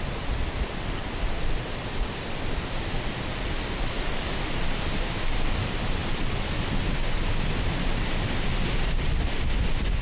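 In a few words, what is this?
wind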